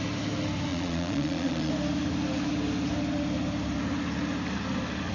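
Ski towboat's engine running at speed with a steady low drone as it pulls a water-skier past.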